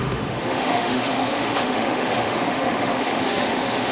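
Steady rubbing and scraping as rusty gunk is cleaned off an old metal vise by a gloved hand.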